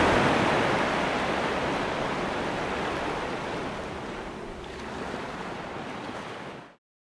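Sea waves rushing, a steady wash of noise that fades slowly and cuts off suddenly about six and a half seconds in.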